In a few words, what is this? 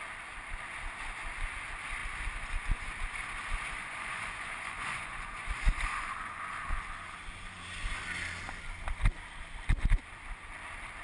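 bicycle riding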